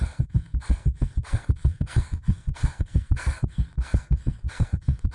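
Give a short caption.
Artificially created heartbeat sound racing fast.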